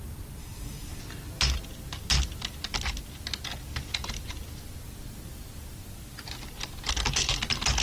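Computer keyboard being typed on in short runs of keystrokes. Two louder single strokes come about one and a half to two and a half seconds in, then a quick run of keys, and another run near the three-quarter mark.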